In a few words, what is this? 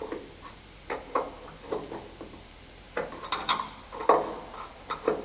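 screwdriver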